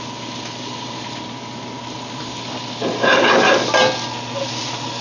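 Chopped chicken, onion and bell pepper sizzling in butter in a skillet. A little past halfway, a spatula scrapes and stirs loudly through the pan for about a second.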